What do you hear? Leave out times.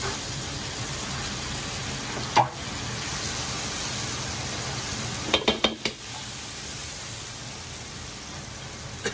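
Seasoning pastes frying in oil in a carbon-steel wok, a steady sizzle. A metal ladle and spoon clink and scrape against the wok in short bursts a few times.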